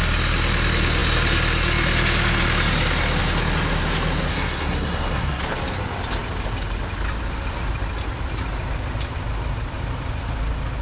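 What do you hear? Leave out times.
Vintage farm tractor engines running as tractors drive along a road.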